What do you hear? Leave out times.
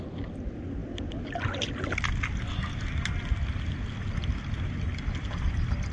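Water sloshing and trickling as a squeeze water-filter pouch is filled in a stream and the water is squeezed through the filter, over the steady flow of the stream.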